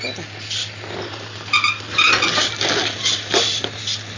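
Semi-truck hauling a shipping container creeping through a tight turn: a steady low engine hum with scattered metallic clanks and clinks, and a few short hisses.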